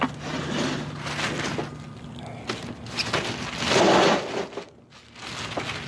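Clear plastic bag holding golf balls crinkling and rustling as it is handled and opened, loudest about three and a half seconds in.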